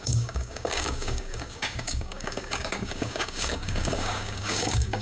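Plastic shrink wrap on a trading-card mega box crinkling and tearing as it is handled and opened, with irregular crackles and a sharp snap about a quarter second in.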